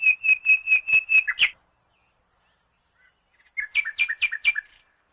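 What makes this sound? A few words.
bird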